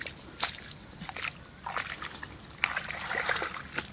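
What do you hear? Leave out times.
Hands scooping and slapping thick wet mud in shallow muddy water, with irregular splashing and sloshing.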